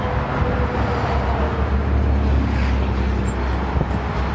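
Road traffic: a motor vehicle driving past, heard as a steady low rumble with a faint tone that drops slightly in pitch.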